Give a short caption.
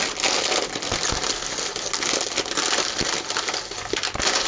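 Plastic packet of dried guinea pig herbs crinkling and rustling as it is shaken and handled to get the contents out.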